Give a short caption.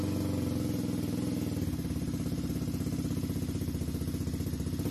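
All-terrain three-wheeler engine revving hard under load.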